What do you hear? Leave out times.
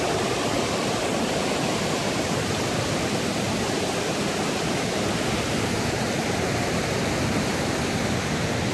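Steady rush of falling and flowing water from a waterfall of many thin cascades pouring over a mossy rock ledge into a shallow, rocky river.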